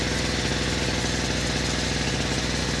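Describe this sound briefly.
Small two-stroke portable generator engine running steadily.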